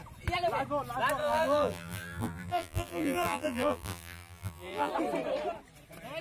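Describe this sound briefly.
Men's voices shouting and calling out during an outdoor volleyball game, with sharp smacks of hands striking the volleyball scattered throughout.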